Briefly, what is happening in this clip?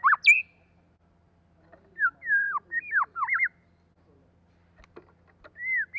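White-rumped shama singing: bursts of quick whistled notes that sweep up and down, broken by short pauses.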